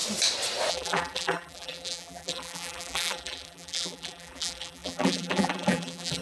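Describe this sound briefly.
Yellow Labrador puppy playing right at the phone: irregular scuffling, rustling and knocking.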